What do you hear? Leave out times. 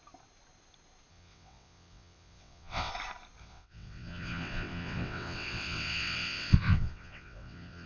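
Scuba diver breathing through a regulator underwater.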